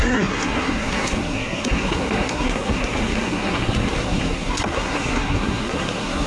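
Wind buffeting the microphone over the rumble of mountain bike tyres rolling down a wet, muddy trail, with scattered clicks and knocks from stones and the bike, one sharper knock about four and a half seconds in.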